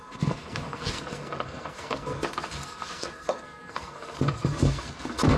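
Foam egg incubator's lid being lifted off and handled: foam scraping and rubbing with a series of light knocks, the loudest about five and a half seconds in.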